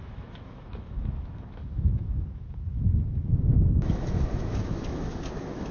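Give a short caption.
Toyota 4Runner SUV driving on a dirt track: a low engine rumble and tyre noise on gravel.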